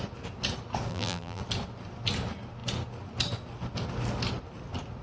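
Eating sounds of cold noodles: chopsticks stirring noodles in a steel bowl and wet chewing, heard as a run of soft, irregular clicks about two a second.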